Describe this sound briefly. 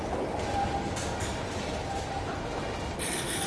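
CSX freight train rolling slowly through a rail yard with a steady rumble.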